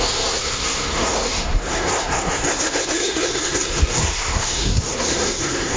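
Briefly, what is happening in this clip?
Several nitro-engined RC off-road buggies racing, their small glow-fuel two-stroke engines buzzing at high pitch and revving up and down as they accelerate and brake around the track.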